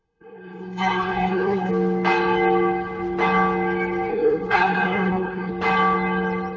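Large bell tolling, struck five times at an even pace of about one strike every second and a quarter, each strike ringing on into the next. The ringing fades in at the start and cuts off just before the end.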